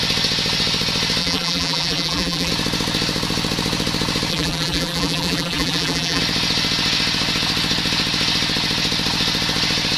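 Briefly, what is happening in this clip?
Belt-driven table circular saw cutting coconut wood, powered by a stationary engine running steadily.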